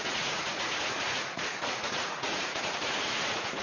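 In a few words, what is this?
firecracker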